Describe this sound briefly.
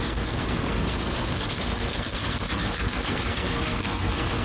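Fret ends along the edge of a guitar fretboard being hand-sanded with 400-grit sandpaper in quick back-and-forth strokes, rounding over the sharp edges of the frets. The scraping comes in several passes with short pauses between.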